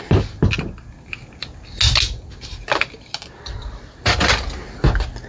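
Hand wire stripper clicking and snapping as it strips the insulation from the end of a thin hookup wire. There are a few separate sharp clicks spread over several seconds, the loudest about one and a half seconds in.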